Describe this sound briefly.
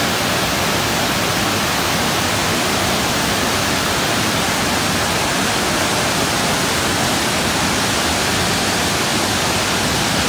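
A river in flood, its muddy torrent pouring over rapids after heavy rain upstream.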